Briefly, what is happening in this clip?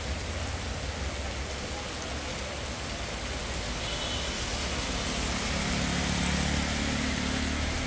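Heavy rain pouring steadily onto a paved road.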